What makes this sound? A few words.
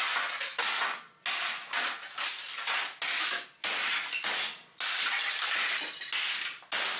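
hammer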